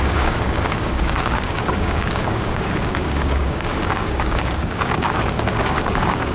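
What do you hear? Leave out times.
Pickup truck driving over a dirt road: tyres crackle steadily over the ground with scattered sharp ticks, over a low engine rumble.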